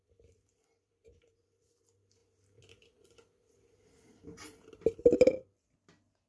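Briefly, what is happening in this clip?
Handling noise of 9-volt batteries being clicked onto one another to add another cell to the series stack, with knocks against the bench and jug.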